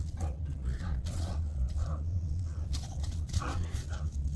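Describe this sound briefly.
Boxer dog leaping at and tugging a low, bare tree branch: a string of short, faint dog sounds mixed with the crackle and rustle of twigs and dry leaves, over a steady low rumble.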